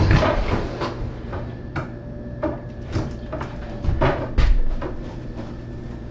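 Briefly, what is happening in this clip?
A door with a curtain being handled and moved: a string of knocks and rattles.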